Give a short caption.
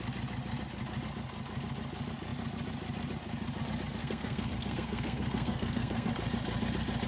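Honda CB750 inline-four through custom side pipes, idling steadily.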